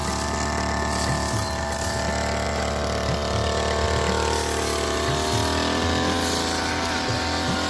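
Petrol brush cutter engine running steadily as its blade swings through grass, the pitch sagging a little in the second half.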